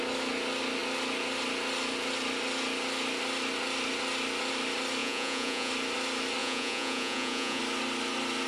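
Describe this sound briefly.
Small electric transfer pump motor running with a steady, constant hum as it pumps apple cider vinegar through a hose.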